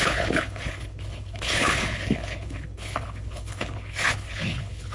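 Orange silicone spatula tossing chunks of raw potato and carrot with seasoning in a plastic mixing bowl: irregular scraping and crunching with a few light knocks.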